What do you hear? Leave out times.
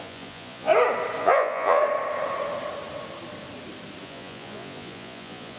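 Steady hiss of sprinkler water spray.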